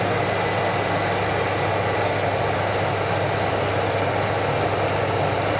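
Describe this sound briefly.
Harvestline mobile cable yarder's diesel engine running steadily and loudly.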